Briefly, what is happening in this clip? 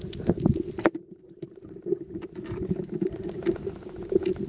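Muffled underwater sound picked up by a camera in a waterproof housing.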